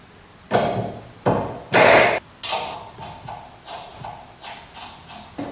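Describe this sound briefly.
Steel shaft and stainless steel grater cone of an antique rotary vegetable grater clinking and scraping together as the cone is fitted onto the shaft.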